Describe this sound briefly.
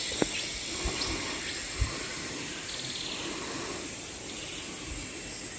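Tropical forest ambience.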